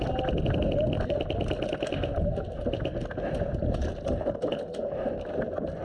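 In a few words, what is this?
airsoft gun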